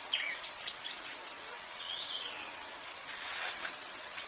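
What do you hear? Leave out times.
A steady, high-pitched drone of insects, unbroken throughout.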